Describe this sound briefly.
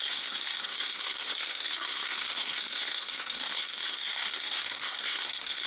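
Automated MIG welding arc running on a steel driveshaft tube.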